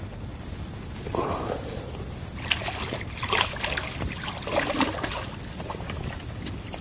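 Hooked largemouth bass splashing and thrashing at the water's surface while being played on a rod, in a cluster of short, irregular splashes from about two and a half seconds in.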